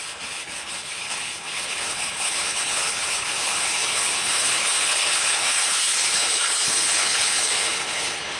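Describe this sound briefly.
Vimal anar (koti), a cone fountain firework, burning and spraying sparks with a rushing hiss.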